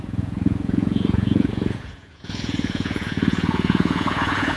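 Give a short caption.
A small SUV driving past on the road.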